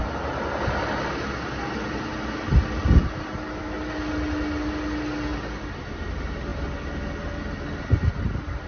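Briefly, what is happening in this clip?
The 3.6-litre V6 of a 2011 Jeep Grand Cherokee idling while the automatic transmission is shifted through its positions, a test run to push fluid through the freshly reconnected transmission cooler lines.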